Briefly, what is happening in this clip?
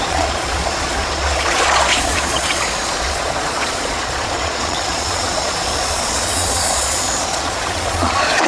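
A shallow stream trickling steadily, with occasional short splashes from wading through the water.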